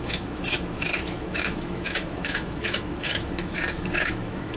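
Kitchen knife scraping the skin off a small taro corm (gati kochu) in short, quick strokes, about three a second.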